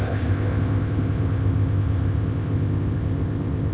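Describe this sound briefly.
Old snowmobile's two-stroke engine.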